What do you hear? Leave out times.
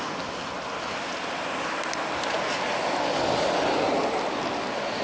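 Road traffic noise with wind rushing over the microphone of a camera on a moving bicycle.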